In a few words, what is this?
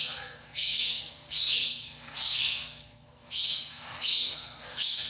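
hair rustling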